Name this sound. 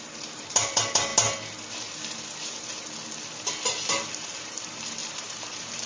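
frying food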